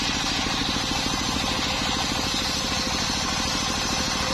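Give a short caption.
Stationary diesel engine running steadily, belt-driving a circular saw blade that rips through jackfruit wood. The cutting noise strengthens and eases several times as the slab is fed through the blade.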